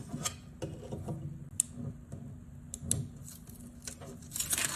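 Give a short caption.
Plastic scraper tool rubbing over transfer tape laid on stencil vinyl: a run of quick, irregular scraping strokes that press the tape onto the cut design.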